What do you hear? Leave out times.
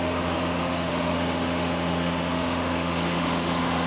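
John Deere 5210 tractor's diesel engine running steadily at a constant speed, its pitch holding level throughout.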